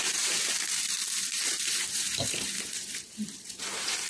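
Packaging crinkling and rustling as miniatures are unwrapped by hand, a dense crackle that thins out after about three seconds.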